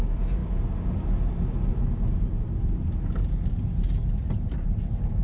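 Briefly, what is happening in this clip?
A car driving along a road: a steady low rumble of engine and tyre noise, with scattered faint clicks.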